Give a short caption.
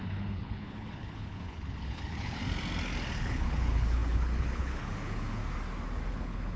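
Road traffic running steadily.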